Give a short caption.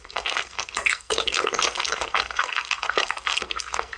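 Close-miked wet chewing of a grape-shaped green-grape-flavour jelly ball.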